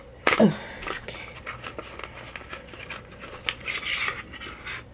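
A toothbrush's cardboard-and-plastic packaging is pulled open by hand, crinkling, clicking and tearing in irregular bursts. About half a second in comes a brief voice sound falling in pitch, the loudest moment.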